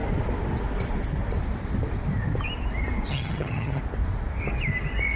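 Songbirds chirping in the trees: a quick run of high notes about half a second in, then a few short, sliding chirps later on. A steady low rumble runs underneath.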